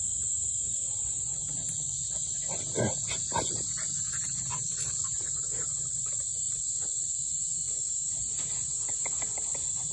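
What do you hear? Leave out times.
Steady, high-pitched drone of insects in summer woods.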